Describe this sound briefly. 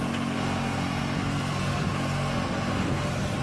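The Case 4T-390 four-cylinder turbo diesel of a 1997 Case 580 Super L backhoe runs steadily while the backhoe boom and bucket are worked. Its note shifts slightly at several points.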